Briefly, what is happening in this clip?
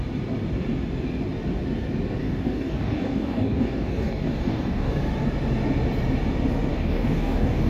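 Interior of a Stockholm metro C14 car accelerating away from a station into the tunnel.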